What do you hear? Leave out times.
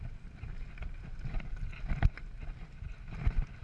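Mountain bike riding fast down a rough dirt singletrack: wind buffeting the microphone over the rumble of tyres on dirt and stones, with frequent sharp knocks and rattles as the bike hits bumps.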